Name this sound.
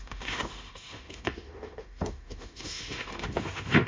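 plastic sleeve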